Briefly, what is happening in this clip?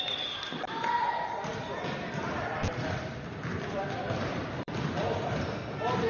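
Basketball practice on a hardwood court, echoing in a large gym.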